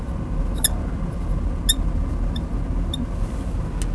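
Felt-tip marker squeaking in a few short, high chirps as it writes on a glass lightboard, with a quiet steady hum underneath.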